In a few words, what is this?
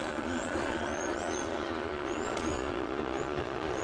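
birds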